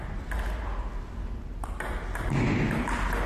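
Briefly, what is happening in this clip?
Table tennis rallies: the ball clicking back and forth off the paddles and the table.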